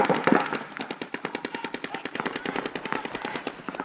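Paintball markers firing in rapid strings, a fast, even run of sharp pops that continues throughout.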